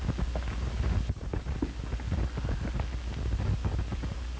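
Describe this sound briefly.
Steady hiss and low hum of an old film soundtrack, with frequent crackles and pops scattered throughout and no dialogue.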